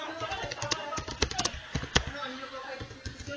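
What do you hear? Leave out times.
Computer keyboard typing.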